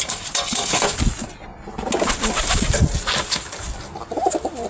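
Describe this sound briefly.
Pigeons squabbling on an outstretched hand.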